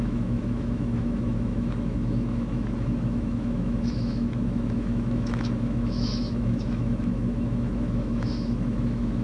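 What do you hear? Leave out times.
Steady low electrical or machine hum, even in level throughout, with a few faint, brief hisses over it.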